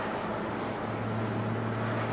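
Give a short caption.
Jet airliner engines running.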